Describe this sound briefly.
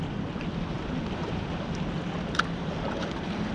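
Steady wind buffeting an action camera's microphone over the wash of ocean waves.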